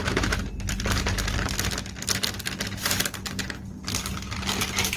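Thin plastic bag crinkling and rustling in the hands as wheat flour is emptied from it into a bowl: a dense run of small crackles.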